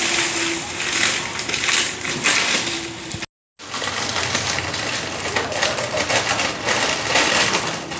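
Thin plastic carrier bag rustling and crinkling as it is handled and opened, with a brief dropout a little under three and a half seconds in.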